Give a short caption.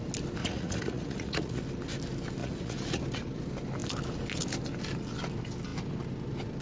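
Close-up chewing and crunching of egg salad with romaine lettuce, with scattered clicks and scrapes from the clear plastic container, over a steady low hum.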